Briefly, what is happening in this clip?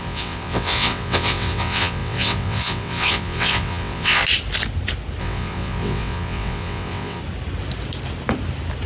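Hands handling plastic containers and packaging over trays of slime.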